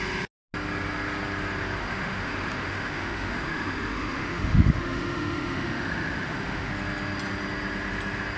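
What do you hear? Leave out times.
Steady hum of a powered-up plastic thermoforming machine, several fixed tones over a low drone, with a few short knocks as the mould is worked on.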